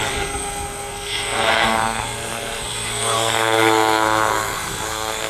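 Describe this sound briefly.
OXY 4 electric RC helicopter flying: a steady whine from its Scorpion motor and rotors, swelling in loudness several times as it manoeuvres and passes.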